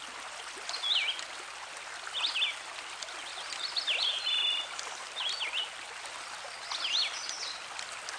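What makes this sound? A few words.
stream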